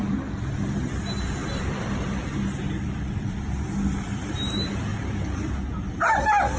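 A police dog barking in a quick run of about four sharp barks near the end, over a steady low rumble.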